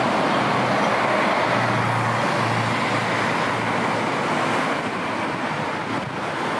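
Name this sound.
vehicle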